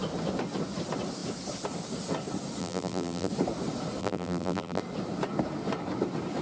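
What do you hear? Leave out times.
LMS Ivatt Class 2MT 2-6-0 steam locomotive working a train away under power.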